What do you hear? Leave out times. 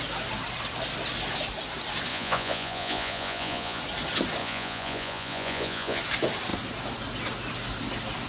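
A steady high-pitched chorus of insects, crickets or cicadas, chirring throughout, with a few faint taps and rustles from hands working flour dough in a plastic bowl.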